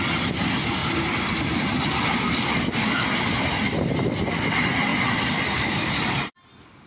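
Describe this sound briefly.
Freight train of container wagons rolling past at close range, a steady loud rush of wheel and wagon noise with a few faint clicks.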